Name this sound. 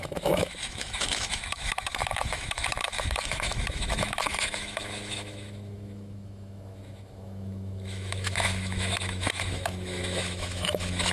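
dog movement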